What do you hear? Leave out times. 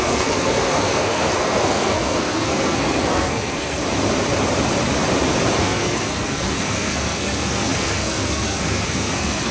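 Istobal M9+ rollover car wash in its wash cycle: water spraying onto the car with short louder bursts of spray.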